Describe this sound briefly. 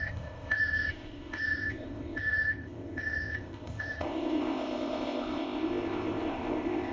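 Concrete mixer truck backing up.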